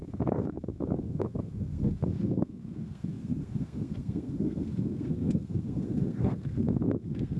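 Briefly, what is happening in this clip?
Wind buffeting the microphone on an exposed mountain snow slope: a loud, uneven low rumble that rises and falls in gusts.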